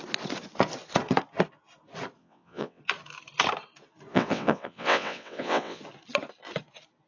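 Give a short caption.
Handling noise from a smartphone being carried and set down: rustling and scraping against the microphone with a run of knocks.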